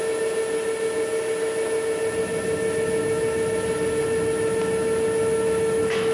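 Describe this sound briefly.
A steady mechanical hum with one constant tone.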